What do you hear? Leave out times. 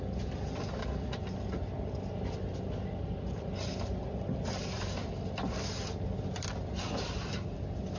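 Fishing boat engine running steadily, with scattered clicks and knocks on top.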